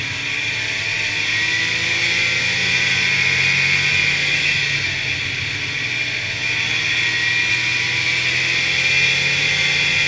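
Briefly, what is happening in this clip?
Snowmobile engine and track running at trail speed, heard from on board. The engine note rises and falls gently as the rider works the throttle, over a steady high whine.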